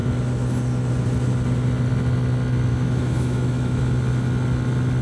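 Benelli 150S single-cylinder motorcycle engine running at a steady cruising speed, its note holding one pitch, heard from a microphone inside a full-face helmet.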